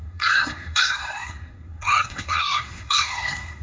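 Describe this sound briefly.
Pug puppy barking: a long string of short, high yips, many falling in pitch, coming in irregular clusters.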